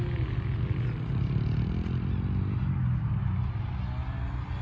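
F3A aerobatic radio-controlled model airplane flying overhead, its motor and propeller note dropping near the start, rising over a second or two, then falling away again as it manoeuvres. A low rumble of wind on the microphone runs underneath.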